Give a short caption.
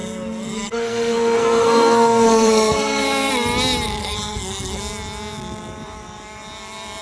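Small two-stroke gasoline engines of RC race boats running flat out, a high buzzing whine.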